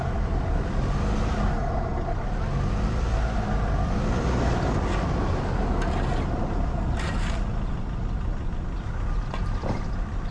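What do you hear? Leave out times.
Motor vehicle driving along, with a steady engine and road rumble.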